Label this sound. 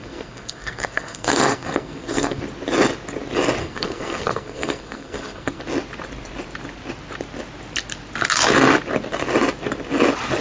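crisps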